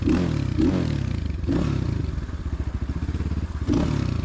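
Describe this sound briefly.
Motorcycle engine running under load while being ridden, its pitch rising and falling again and again as the throttle is opened and closed and gears change.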